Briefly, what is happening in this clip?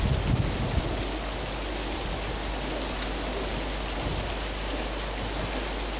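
Outdoor ambience: a steady, even hiss.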